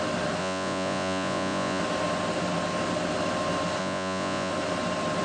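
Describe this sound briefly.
Northwood Model 138EDS three-axis CNC stone machining center running: a steady loud hiss with a steady high whine, its cutting head spraying water.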